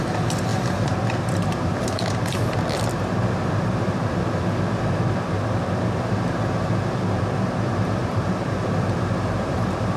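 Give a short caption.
SMT Max AS-5001 budget benchtop reflow oven running through its reflow cycle: a steady hum with a faint tone in it, and a few sharp clicks scattered throughout.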